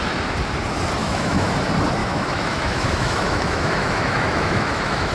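Small waves washing up onto a sandy beach in a steady hiss, with wind rumbling on the microphone.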